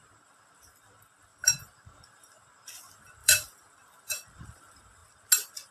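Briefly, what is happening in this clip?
A metal spoon clinking against a glass bowl while stirring a dry, crumbly mixture.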